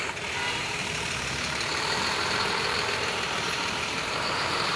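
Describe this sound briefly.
City street traffic with a heavy vehicle's engine running close by.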